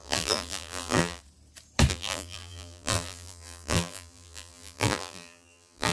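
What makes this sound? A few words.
chopping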